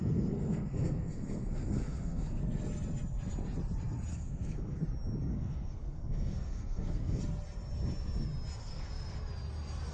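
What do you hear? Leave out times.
Wind buffeting the microphone. Over it runs the thin, high whine of a radio-controlled electric ducted-fan jet in flight, its pitch stepping and sliding with throttle.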